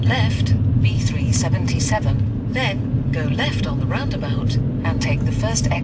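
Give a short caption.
Car cabin noise while driving.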